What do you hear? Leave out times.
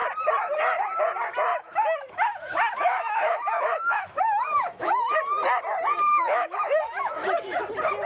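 Many sled dogs barking and yelping at once, a dense din of overlapping calls with no break.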